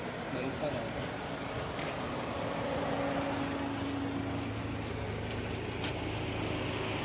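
A car engine idling close by: a steady low hum over street background noise, with faint voices about half a second in.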